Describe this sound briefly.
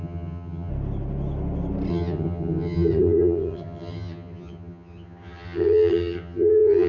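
An owl hooting.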